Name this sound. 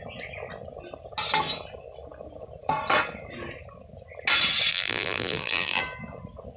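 cooking pot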